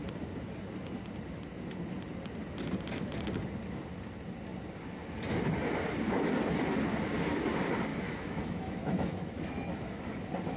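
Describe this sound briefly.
Kintetsu electric train running, heard from just behind the driver's cab: a steady rumble of wheels on rail with scattered clicks over joints.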